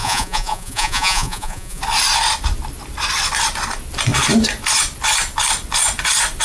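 Metal telescope adapter rings of an off-axis guider clicking as they are turned and fitted together by hand. Scattered ticks at first, then a quick run of about eight clicks, roughly three a second, from about two-thirds of the way in.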